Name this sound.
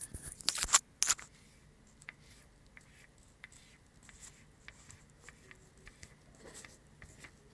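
pastel on paper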